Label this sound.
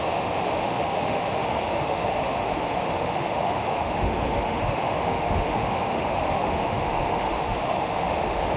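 stream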